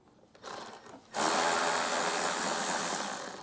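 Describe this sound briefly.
Cordless power tool spinning an 11 mm wobble socket to back out the bolts holding a motorcycle fairing's speaker pod.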